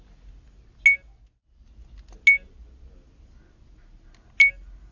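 70mai A500S dashcam giving three short, high button-press beeps while its clock and date are being set in the menu.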